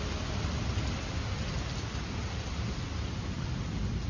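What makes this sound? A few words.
rain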